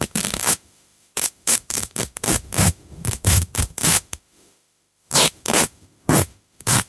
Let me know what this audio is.
Ripping a fabric bedsheet close to the mic.